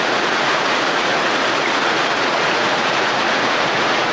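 Steady, even rushing noise with no breaks or changes in level.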